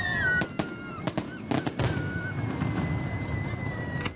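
Aerial fireworks going off: a string of sharp bangs and crackles from about a half to two seconds in and another bang near the end, with long high whistles over them.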